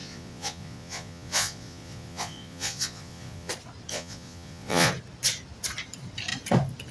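Tarot cards being shuffled and handled by hand: a string of light, irregular clicks, with two louder knocks about four and a half and six and a half seconds in.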